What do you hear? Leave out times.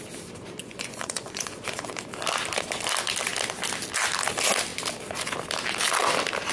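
A 2019 Topps Allen & Ginter trading card pack wrapper being torn open and crinkled by hand.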